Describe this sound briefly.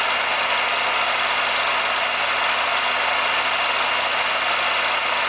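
16mm film projector running: a steady mechanical whir with constant hum tones and an even hiss that never changes.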